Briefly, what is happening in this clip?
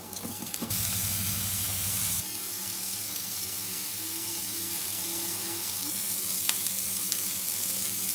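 Chicken and sliced green vegetables sizzling as they are stir-fried in a nonstick pan.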